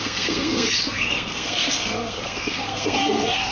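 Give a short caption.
Domestic pigeons cooing over and over, with wings flapping as birds flutter onto and off a person's hands and arms to eat seed, and thin high chirps scattered among the coos.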